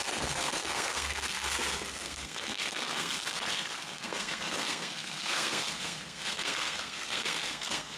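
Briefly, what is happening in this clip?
Black plastic packaging crinkling and crackling as it is unwrapped and pulled apart by hand, in irregular crackles that come and go.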